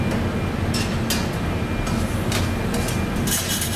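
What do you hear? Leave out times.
Metal ladle and spatula clinking and scraping against a steel wok during stir-frying, over a steady low rumble.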